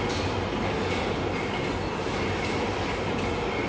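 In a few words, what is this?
vehicle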